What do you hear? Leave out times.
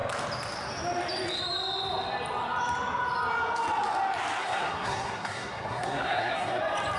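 Basketball game play on a hardwood gym court: the ball bouncing as players dribble, with players' voices in the large hall.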